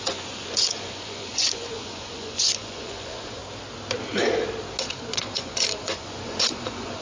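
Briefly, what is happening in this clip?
Hand socket ratchet clicking in short, irregular runs of strokes as bolts on the engine are turned.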